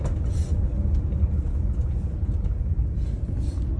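Daewoo FX116 coach heard from inside while driving: a steady low engine and road rumble, with two brief faint hisses, about half a second in and again about three and a half seconds in.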